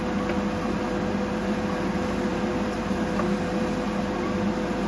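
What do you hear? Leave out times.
Sliced onions sautéing in margarine in a stainless steel pan, a steady sizzle under a steady hum, stirred with a wooden spoon that clicks lightly against the pan a few times.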